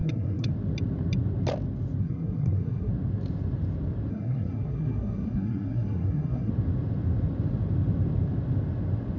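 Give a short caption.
Steady low rumble of a Nissan March's 1.2-litre three-cylinder engine and road noise heard from inside the cabin while creeping in heavy traffic. A few sharp clicks cut in.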